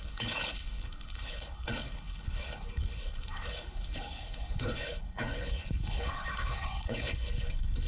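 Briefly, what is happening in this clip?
Metal ladle scraping and knocking against a metal pan as whole crickets are stirred while they roast, over a steady sizzle from the hot pan.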